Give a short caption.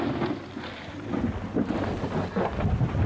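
Rally car crashing off a gravel road into roadside bushes: a loud rumbling noise with many sharp crackles throughout.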